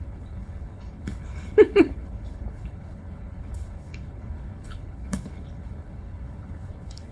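Close-up mukbang eating sounds: a person chewing spaghetti, with scattered small wet mouth clicks. About one and a half seconds in come two short vocal sounds from the eater, the loudest thing heard.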